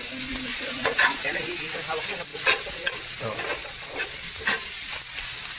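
Shellfish sizzling in a hot pan as they are stirred. A steady hiss of frying runs throughout, broken by frequent short scrapes and clicks from the stirring.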